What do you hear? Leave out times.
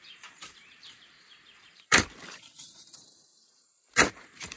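Hand hoe chopping into garden soil among the plants: scattered light scrapes and clicks.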